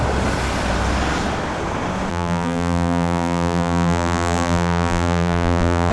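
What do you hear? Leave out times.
Road traffic: cars passing at a moderate level.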